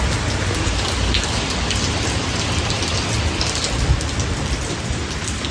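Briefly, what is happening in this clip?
Steady rain falling on a wet concrete patio and into a puddle, an even hiss with frequent close, sharp drop hits.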